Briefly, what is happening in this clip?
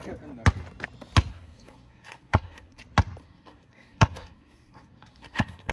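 A basketball bouncing on an asphalt street during a pickup game: irregular sharp thuds from dribbles and bounces throughout, with voices now and then.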